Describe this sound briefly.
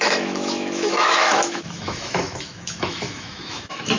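A metal ladle clinking against a ceramic serving bowl and plates as curry is served, with scattered small clicks of eating at the table.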